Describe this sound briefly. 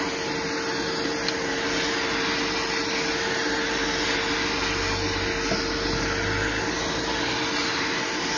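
Steady rushing air from an electric blower, with a constant hum and a few small sharp clicks.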